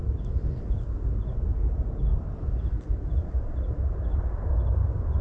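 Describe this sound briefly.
Low, gusty rumble of wind on the microphone, with a small creature chirping steadily above it.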